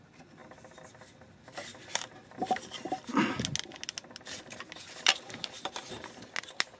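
Handling noises: scattered small clicks, taps and rubs as a carved wooden whirligig arm with a metal bearing is fitted to the figure and parts are picked up on the workbench.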